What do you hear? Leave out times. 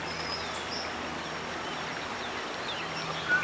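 Outdoor ambience of faint steady hiss and an on-off low hum, with songbirds calling: a rising whistled note.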